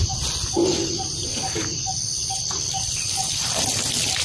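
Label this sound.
watering can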